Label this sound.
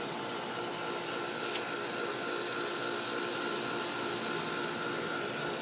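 machine hum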